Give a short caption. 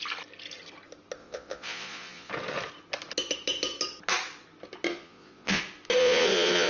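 Spoon clinks and knocks as ingredients go into a glass blender jar.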